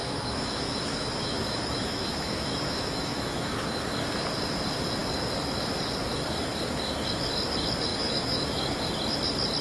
TNUA, 29 July.7pm
record at, 29 July, 2008.7pm.
Taipei National University of the Arts
Taipei City, Taiwan